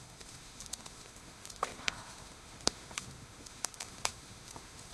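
Wood campfire crackling, with irregular sharp pops from the burning logs.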